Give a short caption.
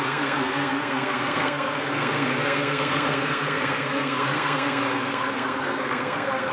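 A pack of winged outlaw karts racing on a dirt oval, several small engines running hard at once in a steady, dense drone.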